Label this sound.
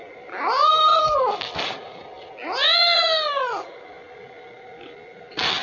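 kitten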